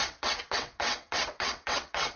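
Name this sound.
sanding block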